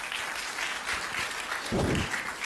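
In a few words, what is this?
audience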